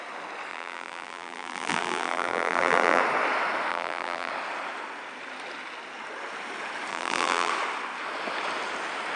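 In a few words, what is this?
sea waves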